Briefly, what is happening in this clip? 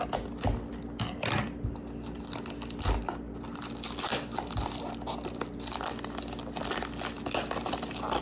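Scissors cutting at a small cardboard toy box, heard as scattered sharp snips and clicks.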